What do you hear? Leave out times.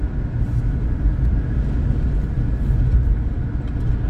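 Steady low rumble of a car driving at road speed, heard from inside the cabin: engine and tyre noise.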